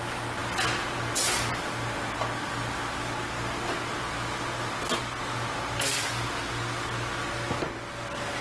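Aluminium blind rivets being pulled with a pneumatic rivet puller: a few sharp snaps as mandrels break, and two short hisses of air. Under them runs a steady low hum of shop machinery.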